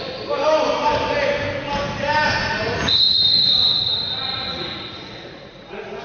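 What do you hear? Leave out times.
Basketball game in an echoing gym: a ball bouncing on the hardwood floor while players call out.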